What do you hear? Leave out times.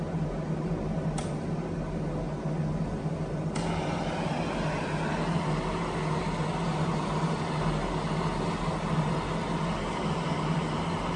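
A few sharp clicks.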